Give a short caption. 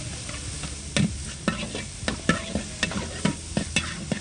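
Minced pork sizzling steadily in a hot wok as it is stir-fried with chili paste, while a metal spatula scrapes and knocks against the wok.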